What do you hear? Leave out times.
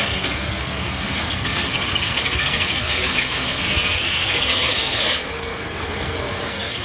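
Sawmill's circular saw, belt-driven by a Case steam traction engine, cutting wood with a steady high whine that drops away briefly a few times between cuts, over the running of the machinery.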